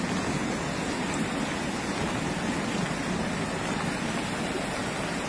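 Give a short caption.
Muddy floodwater of a wadi in spate rushing steadily, a continuous noise of fast-flowing water.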